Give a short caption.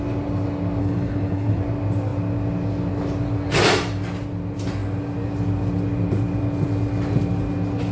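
MTR M-Train car standing in the station with its doors shut.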